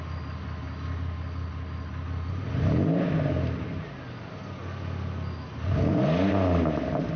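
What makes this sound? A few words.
car exhaust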